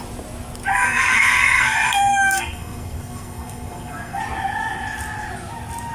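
A rooster crowing: one loud crow starting about half a second in and lasting nearly two seconds, cutting off sharply, then a second, fainter crow about four seconds in.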